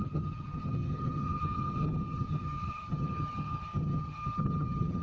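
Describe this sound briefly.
De Havilland Vampire T11's Goblin turbojet whining steadily as the jet taxis and turns on the runway, over an uneven low rumble.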